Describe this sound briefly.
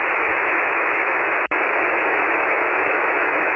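Steady hiss of band noise from a shortwave transceiver on an open 40-metre single-sideband frequency, squeezed into the narrow voice band, with no station talking.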